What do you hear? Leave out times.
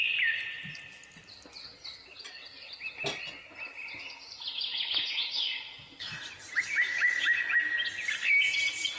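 Birds chirping and singing, many short calls overlapping.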